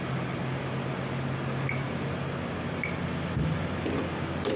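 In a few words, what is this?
room ambience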